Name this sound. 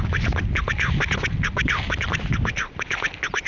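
animal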